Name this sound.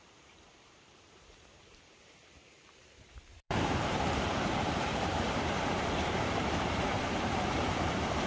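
stream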